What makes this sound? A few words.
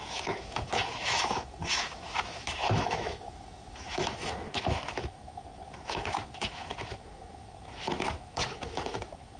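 book pages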